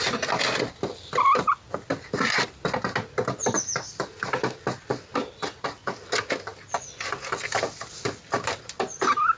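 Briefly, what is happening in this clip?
Hens pecking at feed, a quick, uneven run of beak taps on the ground and feed bowl, with a few drawn-out hen calls and short high squeaks now and then.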